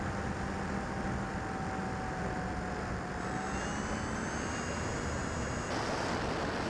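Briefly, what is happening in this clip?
Onboard-camera recording of an FMS Cessna 182 RC model plane taking off and flying: a loud, steady rush of wind and the electric motor and propeller.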